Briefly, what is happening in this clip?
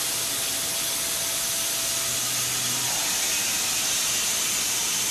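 Band sawmill blade cutting through a log, a steady high hiss over a faint low motor hum.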